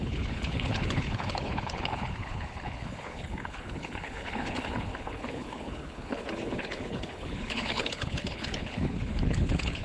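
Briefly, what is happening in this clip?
Wind buffeting the microphone over the rumble and crunch of mountain-bike tyres on a gravel and dirt trail, with the knocks and rattles of a Sonder Signal Ti hardtail bouncing over rough ground during a fast descent.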